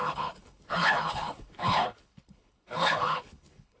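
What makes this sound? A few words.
goose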